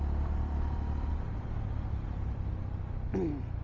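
KTM Duke 390's single-cylinder engine running as the motorcycle rides off, a steady low drone with road and wind noise over it.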